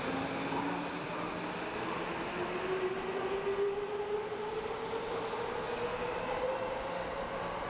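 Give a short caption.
Subway train accelerating away from the platform.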